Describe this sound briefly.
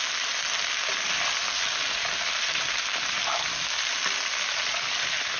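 Potato wedges, carrot and onion frying in a pan.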